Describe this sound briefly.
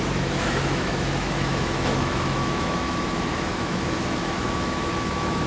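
Steady drone of hydraulic baling machinery running, with a high whine held throughout.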